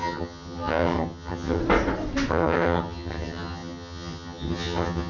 Lille-Centre, Lille, Frankrijk - Interieur of 'Paul'
After a long day of walking I ended up in a bakery for a 'chausson au pomme' and a coffee. ’Paul’ is an international chain of bakery restaurants established in 1889 in the city of Croix, near Lille, in Northern France.
Lille, France